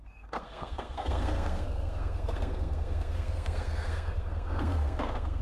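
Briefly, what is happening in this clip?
A 2005 BMW R1200GS's flat-twin boxer engine being started.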